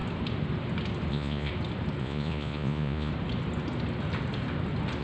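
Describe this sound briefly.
Tap water running in a thin, steady stream and splashing into a pot and sink, with small scattered ticks of handling.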